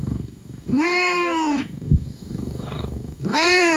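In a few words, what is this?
cat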